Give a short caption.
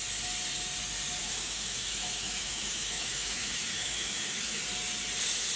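Steam locomotive venting steam.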